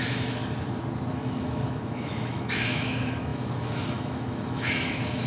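A weightlifter's forceful breaths through bench-press reps: three hissy exhales about two seconds apart, over a steady low hum.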